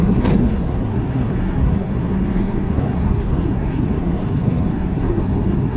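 Outdoor city ambience: a steady distant rumble of traffic, with one sharp knock less than half a second in and a few faint high chirps.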